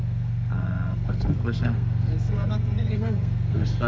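A man talking over the steady low drone of a car engine, heard from inside the cabin.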